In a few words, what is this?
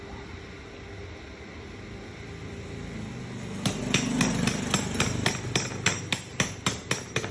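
arc welder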